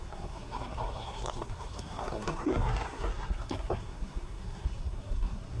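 Water splashing and lapping around a fishing kayak, with a cluster of small clicks and knocks about a half to four seconds in, over a steady low rumble.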